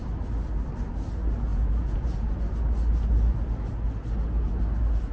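Outdoor ambience: a steady low rumble that swells for a couple of seconds in the middle, with faint scuffing footsteps on paving.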